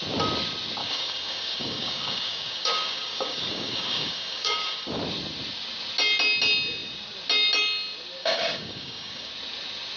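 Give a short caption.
Mixed vegetables frying in oil in a pot, sizzling steadily, while a metal spoon scrapes through them in repeated stirring strokes.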